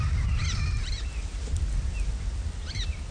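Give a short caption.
Wild birds calling.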